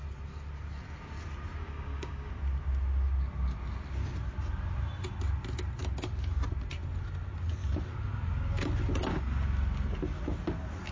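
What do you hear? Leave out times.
Cardboard motherboard box being handled and its seal slit with a utility knife: light scraping and rustling.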